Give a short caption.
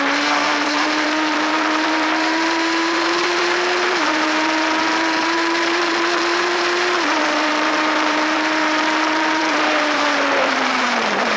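Racing motorcycle engine heard from onboard at race pace.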